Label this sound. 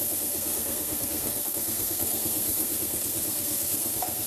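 spray gun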